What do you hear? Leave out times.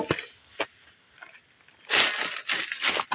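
Irregular crunching, rustling and knocking as a heavy mechanical warning siren is lifted and set back onto its mount, mixed with close handling noise from the hand holding the phone.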